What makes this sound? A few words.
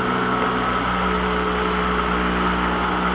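outboard motor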